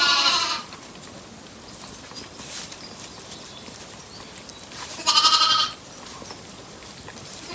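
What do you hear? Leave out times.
Zwartbles lambs bleating.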